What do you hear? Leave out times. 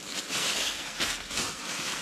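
Continuous rustling and crinkling of packaging being rummaged through by hand, with many small crackles.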